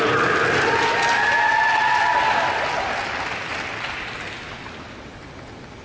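Applause from a small arena crowd at the end of an ice-dance routine, dying away over the last few seconds.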